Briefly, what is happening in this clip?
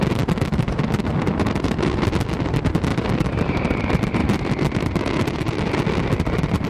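A dense barrage of aerial fireworks shells bursting, so many at once that the bangs run together into one continuous loud rumble.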